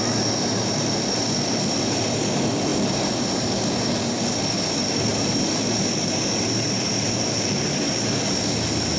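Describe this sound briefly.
Lockheed C-130 Hercules turboprop airliner-type transport's four turboprop engines running, a steady high whine over a broad rush of propeller noise.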